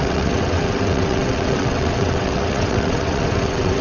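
Boeing 737 Classic full flight simulator's cockpit sound in the climb: steady simulated engine and airflow noise, an even rush with one constant hum running through it.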